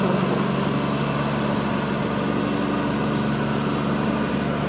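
Diesel engine of a Hyster container top loader running steadily as the heavy machine drives across the yard, its low note holding an even pitch.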